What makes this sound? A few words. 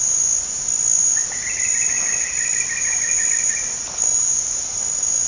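insects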